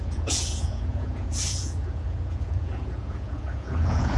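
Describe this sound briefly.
Inside an Ikarus 435 articulated bus, its diesel engine runs with a steady low drone.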